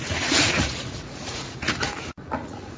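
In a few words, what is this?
plastic wrap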